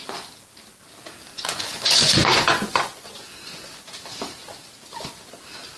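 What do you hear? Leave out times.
Puppies moving about on pen bedding, with scattered faint pattering and rustling.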